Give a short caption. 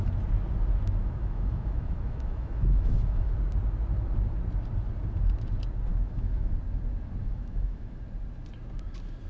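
A car driving, heard from inside the cabin: a steady low rumble of road and engine noise.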